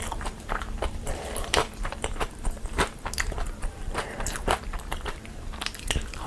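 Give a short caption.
Close-miked chewing of mac and cheese topped with Flamin' Hot Cheetos: a steady stream of crisp crunches and sharp crackles as the puffed corn snacks break between the teeth, with wet mouth sounds from the cheesy pasta.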